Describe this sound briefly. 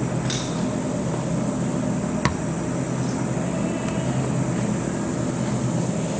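Steady mechanical hum and hiss.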